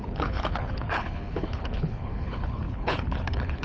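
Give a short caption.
Handling noise from a handheld camera being swung about: a steady low rumble with many sharp knocks and rubbing sounds scattered through it, inside an airliner cabin.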